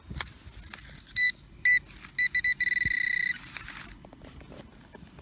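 Handheld metal-detecting pinpointer beeping: a few short high beeps coming quicker, then a steady tone for most of a second, the signal that it is right over metal in the hole. Brief rustles of handling around it.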